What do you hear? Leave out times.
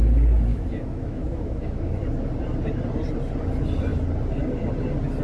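Inside a moving London double-decker bus: the engine and road noise make a steady low rumble.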